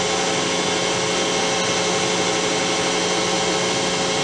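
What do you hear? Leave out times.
Metal lathe running steadily, with a constant motor and gear hum while a small metal ring is turned.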